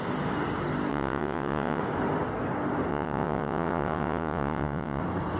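Steady rumble of passing vehicles, a loud unbroken noise with a faint low hum.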